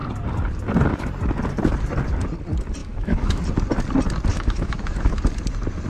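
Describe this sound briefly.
Downhill mountain bike descending a rocky trail: a constant clatter of knocks and rattles from tyres, chain and suspension hitting rocks, over a low rumble.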